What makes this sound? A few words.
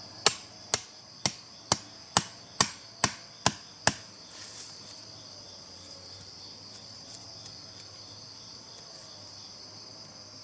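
chopping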